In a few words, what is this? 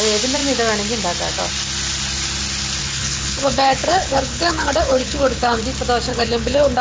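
frying batter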